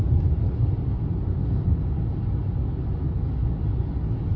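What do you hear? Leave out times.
Steady road and engine rumble inside the cabin of a car driving on a wet, snowy highway.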